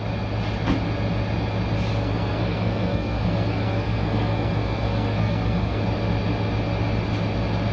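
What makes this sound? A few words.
cordless ratchet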